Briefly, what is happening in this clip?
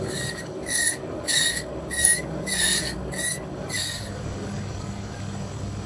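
Metal lathe running with a motorbike brake drum hub spinning in it.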